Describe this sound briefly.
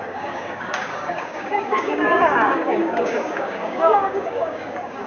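Indistinct chatter of many voices.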